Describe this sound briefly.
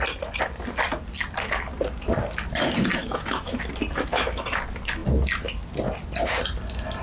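A person eating instant ramen noodles close to the microphone: noodles slurped in.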